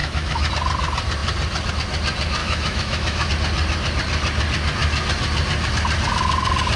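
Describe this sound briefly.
Indian Railways ALCO-type diesel locomotive drifting slowly toward the listener at the head of a passenger train, its engine's low throb and the rattle of the train growing steadily louder.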